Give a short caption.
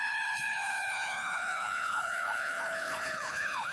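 Fire truck sirens sounding together.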